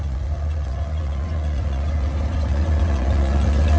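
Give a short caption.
Antique tractor engine running steadily while it drives a mounted corn picker through standing corn.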